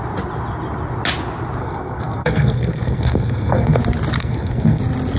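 Food frying in a pan, sizzling, with short clicks and scrapes of a cooking utensil. The sizzle comes in suddenly and louder about two seconds in.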